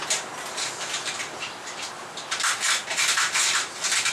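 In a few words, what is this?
hand tools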